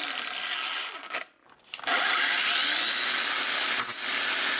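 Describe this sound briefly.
Metabo WB 18 LTX brushless cordless angle grinder cutting steel with a thin cut-off disc: a steady high whine over a grinding hiss, the pitch wavering as the disc bites.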